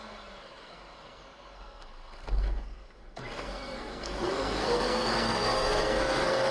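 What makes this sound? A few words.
vacuum cleaner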